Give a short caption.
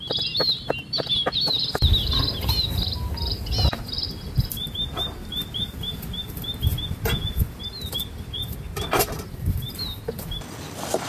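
Kitchen knife chopping on a wooden cutting board: irregular cuts through tempeh.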